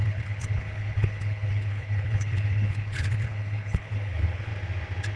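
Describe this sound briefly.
Steady low hum of a powered-on 3D printer, with a few scattered light clicks and taps as filament is pushed by hand through its spring-loaded Creality metal extruder.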